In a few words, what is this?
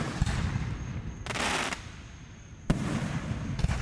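fireworks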